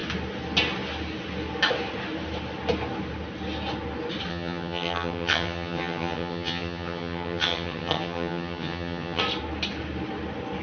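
Metal spatula stirring chicken in curry sauce in a steel wok, knocking and scraping against the pan with about a dozen sharp clinks, roughly one a second. A steady low roar runs underneath.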